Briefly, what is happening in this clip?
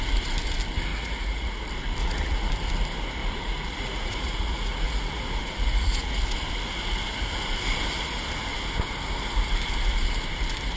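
Wind buffeting the camera microphone as a steady low rumble, over the wash of breaking surf that swells and eases.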